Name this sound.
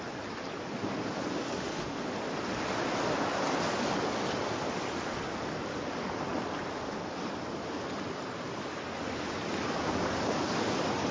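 ocean surf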